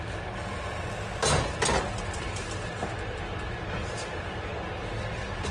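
Two sharp knocks of kitchenware being handled at the stove, about half a second apart and one and a half seconds in, over a faint steady hum.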